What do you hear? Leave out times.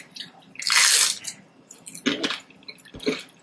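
A person eating loaded chicken nachos close to the microphone.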